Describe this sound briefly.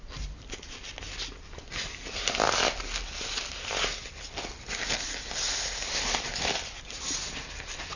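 Biting into and chewing a Taco Bell crunchy taco close to the microphone: the hard corn taco shell crunches and cracks in sharp bites.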